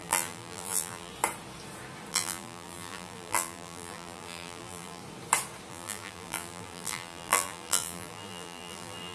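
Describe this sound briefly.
A metal spoon clinking irregularly against a stainless steel bowl while soaked chana dal and chopped vegetables are stirred and mixed.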